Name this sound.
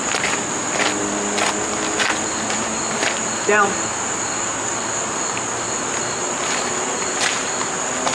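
insects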